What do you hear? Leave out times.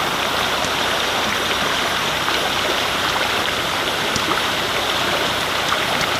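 Shallow stream flowing over rocks: a steady rush of running water.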